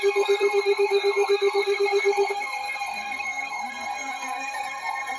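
Several weather alert radios sounding their alarms at once for a severe thunderstorm warning. A fast low beeping from one radio stops about two and a half seconds in, while a repeating falling siren-like sweep and steady high alert tones keep going.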